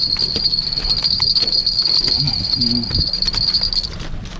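An insect trilling in one steady, high-pitched note that cuts off about four seconds in, over a low rumble and scattered faint clicks.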